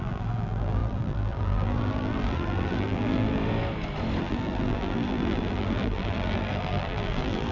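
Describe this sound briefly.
Honda Super Cub C125's single-cylinder four-stroke engine running on the move.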